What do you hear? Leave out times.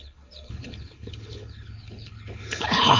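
Chickens and small birds calling, with short high chirps repeating throughout.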